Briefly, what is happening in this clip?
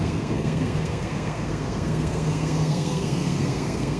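Road traffic on a highway: cars and trucks going by one after another, each swelling and fading as it passes, over a steady low engine rumble.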